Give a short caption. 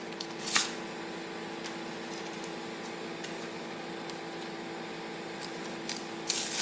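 Kit packaging being handled and pulled open by hand, with a few short crinkling crackles.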